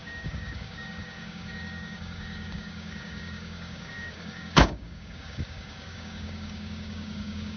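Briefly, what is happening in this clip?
Subaru Sambar kei truck's 660 cc four-cylinder engine idling steadily.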